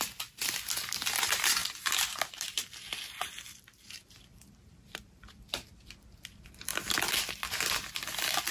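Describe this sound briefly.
Clear plastic bags of diamond painting drills crinkling and rustling in irregular strokes as they are handled.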